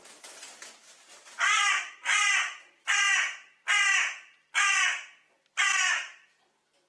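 A crow cawing six times in a steady series of loud, harsh calls, after a softer rustling noise.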